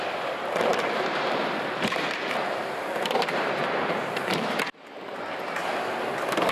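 Skateboard wheels rolling over the concrete floor and wooden quarter-pipe ramp, with several sharp clacks of the board. The sound drops out suddenly a little over four and a half seconds in and fades back up.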